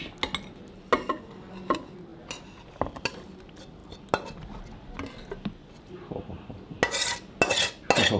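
Metal spatula tapping and scraping against a metal wok-style pan as fish curry is served out into a bowl. Scattered light clinks run through most of it, then about seven seconds in comes a run of louder scrapes as the pan is tipped and scraped clean.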